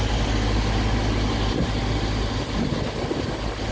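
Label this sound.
engine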